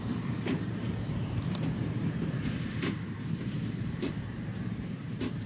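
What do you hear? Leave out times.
New Holland TM165 tractor's six-cylinder diesel running steadily under load, pulling a New Holland BigBaler 1290 large square baler as it bales wheat straw. In the latter part the baler's machinery adds irregular clanks and knocks.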